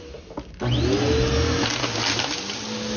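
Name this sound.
vacuum cleaner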